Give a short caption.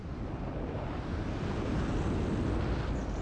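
Loud rush of wind over the microphone during fast flight low along a mountain slope. It swells and eases.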